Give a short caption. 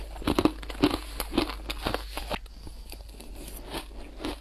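Close-miked mouth crunching and chewing spoonfuls of powdery frozen ice and crystallised ice chunks: a dense, irregular run of crisp crunches.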